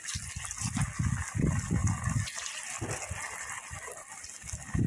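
Soybean fritters sizzling and bubbling in hot oil in a wok, a steady hiss. Low rumbles come and go, the strongest near the end.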